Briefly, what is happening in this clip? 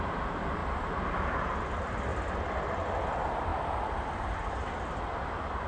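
Freight train wagons rolling away on the rails: a steady noise of wheels on track that swells and eases slightly.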